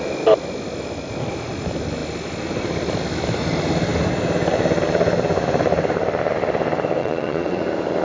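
A-10 Thunderbolt II's twin General Electric TF34 turbofan engines, jet noise building as the aircraft comes in low, growing louder from about two and a half seconds in, with a faint high whine through it. A short sharp sound comes about half a second in.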